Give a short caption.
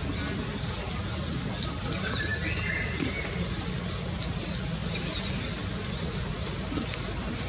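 Forest insects buzzing steadily at a high pitch, with fast, evenly repeating chirping pulses underneath.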